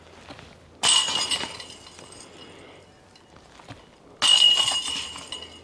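Discs putted into a disc golf basket, striking the metal chains twice, about three and a half seconds apart. Each hit is a sudden chain clash followed by jingling and a ringing metallic tone that dies away.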